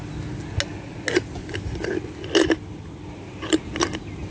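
Cats chewing dry kibble: an irregular scatter of short, sharp crunches.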